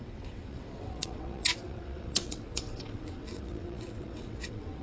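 About nine small, sharp clicks and taps at an irregular pace, the sound of small hard parts being handled and fitted by hand, over a steady low background hum. The loudest click comes just under two seconds in.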